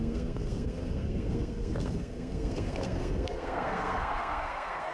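Dirtbike engine running, mixed with heavy wind noise on a helmet camera, with a few sharp knocks about two, three and three and a half seconds in. Near the end the engine rumble fades and a brighter hiss takes over.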